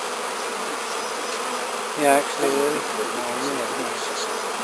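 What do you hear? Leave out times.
Honeybees buzzing around an open hive as its frames are lifted out.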